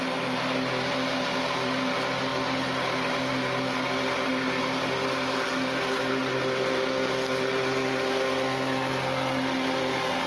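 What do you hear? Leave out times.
Bad Boy zero-turn ride-on mower's engine running at a steady speed.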